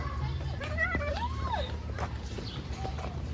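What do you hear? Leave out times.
Children's voices and chatter, with a steady low hum underneath.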